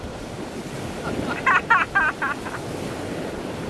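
River rapids rushing steadily. Just after a second in, a quick run of five or so short high calls stands out above the water for about a second.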